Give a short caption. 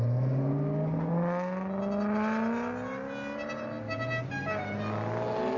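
Loud performance car engines revving and accelerating away one after another, their pitch rising and falling through the gears. First a Lamborghini Aventador's V12.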